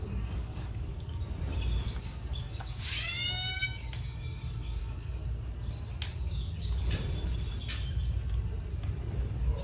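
Small aviary birds (finches and a Japanese tit) chirping in short, scattered calls, with one longer call about three seconds in, over a steady low rumble.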